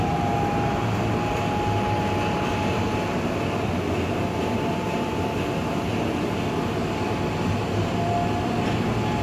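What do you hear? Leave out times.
Tram running, heard from inside the car: a steady rumble of wheels on rails and motors, with a high whine held at one pitch that bends briefly now and then.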